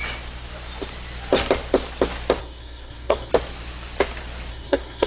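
Chalk writing on a blackboard: a string of faint, sharp taps, irregularly spaced, over a low steady hum.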